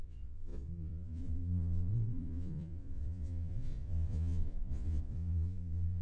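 Off-road SUV engine accelerating over a sandy dirt track, over a heavy low rumble; the engine note climbs between about a half and two and a half seconds in, then settles back.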